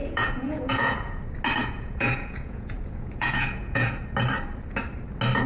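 Fork and knife clinking and scraping against plates while food is cut and picked up, about ten irregular clinks.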